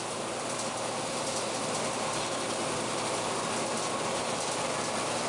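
In-line duct blower of an air-makeup unit running on a variable frequency drive, its steady rushing air noise slowly growing louder as the drive frequency is stepped up from 30 Hz to about 34 Hz.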